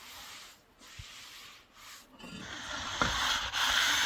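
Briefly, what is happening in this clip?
A mason's trowel working wet cement mortar on concrete blocks.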